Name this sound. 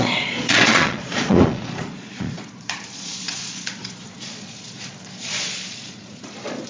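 bubble wrap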